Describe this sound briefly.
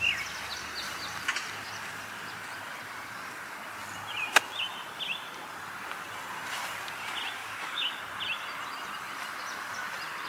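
Outdoor ambience: a steady hiss with scattered short, high bird chirps.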